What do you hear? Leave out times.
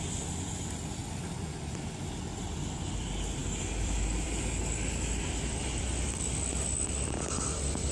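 Yanmar AP4 walk-behind rice transplanter's small engine running steadily at a distance, under wind noise on the microphone.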